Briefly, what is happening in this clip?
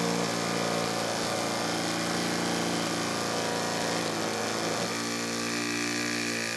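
Small brass model steam engine running fast on steam: a steady, even machine whir with the hiss of escaping steam.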